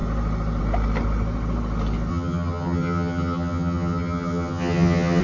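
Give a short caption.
Diesel engine of farm or earth-moving machinery running steadily.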